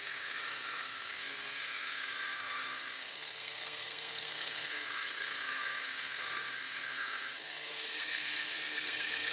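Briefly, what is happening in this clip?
Angle grinder with a thin cut-off disc cutting a lengthwise groove into the steel thread of an old head bolt: a loud, high whine in several passes, easing briefly between them.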